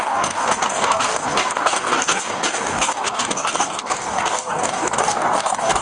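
Footsteps crunching steadily on loose gravel at a quick walk, heard close up with the rustle of a body-worn camera and gear.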